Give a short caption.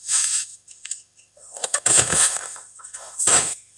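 Unboxing handling sounds.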